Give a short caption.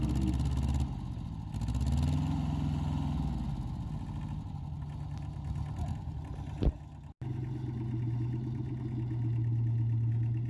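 A pickup truck's engine revving up and down over and over while it pulls against a compact tractor on a tow rope, over the steady running of the tractor's engine.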